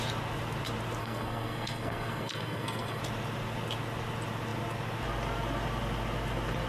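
A person chewing fried duck close to the microphone while tearing the meat off the bone by hand, with a few short sharp mouth clicks and smacks, over a steady low hum.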